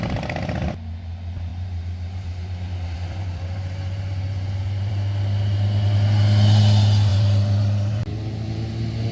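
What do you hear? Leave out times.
Motorcycle engines passing through hairpin bends, one bike after another, each note swelling as it nears and rising in pitch as it accelerates out of the bend. The sound changes abruptly several times as one pass cuts to the next.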